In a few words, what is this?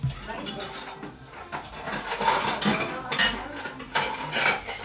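object handling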